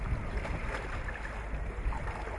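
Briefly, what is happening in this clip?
Steady open-air sound of water and wind.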